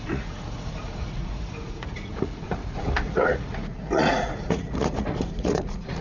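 Handling noise: a string of sharp knocks and clicks with a burst of rustling, from the camera and small gear being moved and handled, over a steady low rumble of wind on the microphone.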